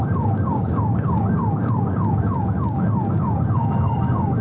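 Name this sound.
police siren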